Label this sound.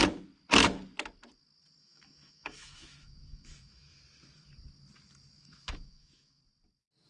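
knocking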